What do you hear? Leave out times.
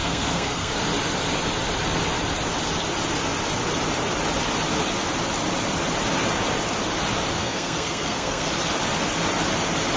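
Heavy rain falling steadily on a flat concrete terrace: a dense, even hiss of splashing drops.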